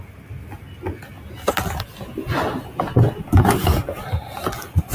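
Irregular clicking and rattling from a computer mouse being scrolled and clicked, ending in one sharp click near the end.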